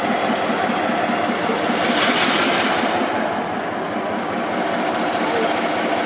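EMD 12-567C twelve-cylinder two-stroke diesel engine of a 1956 NOHAB-EMD SJ T41 locomotive running with a steady, fast pulsing beat. A brief hiss rises over it about two seconds in.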